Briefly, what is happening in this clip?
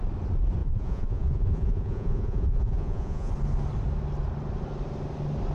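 STL-10 outdoor warning siren winding down after its short alert.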